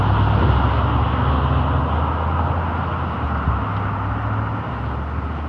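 Road traffic: a passing vehicle's low engine rumble and tyre noise, loudest at first and fading away toward the end.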